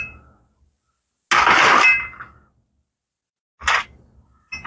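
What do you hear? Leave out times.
Metal parts and hand tools clinking and rattling in several bursts of handling.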